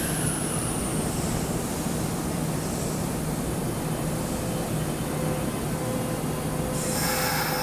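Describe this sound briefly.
Kintetsu electric train moving at an underground station platform.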